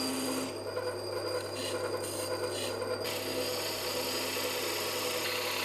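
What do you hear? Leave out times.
Wood lathe running with a steady hum while a hand-held turning tool cuts a spinning maple blank down to its final diameter.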